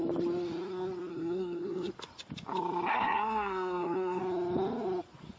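Dog growling: two long, steady growls, the second with a sharper snarl near its start.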